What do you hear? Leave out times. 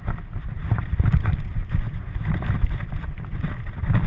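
Mountain bike ridden fast over a dirt trail: a steady rumble of wind on the microphone and tyres on the ground, with frequent irregular knocks and rattles as the bike hits bumps.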